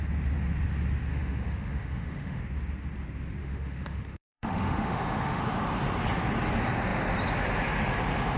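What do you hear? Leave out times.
City street traffic: a steady mix of passing car and bus engines and tyre noise.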